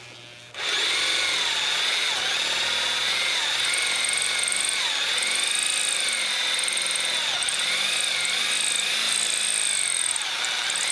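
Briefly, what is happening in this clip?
Electric drill with a twist bit boring into a hard drive's platter: the motor whine wavers in pitch as it labours under load, hard going through the disc.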